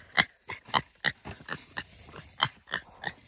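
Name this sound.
animal sniffing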